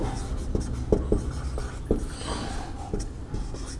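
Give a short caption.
Someone writing.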